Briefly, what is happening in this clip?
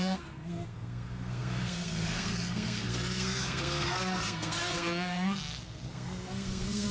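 Mini dirt bike engine racing, heard on board.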